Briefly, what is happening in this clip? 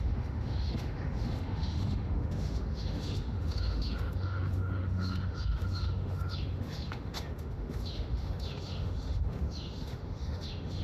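Small birds chirping over and over.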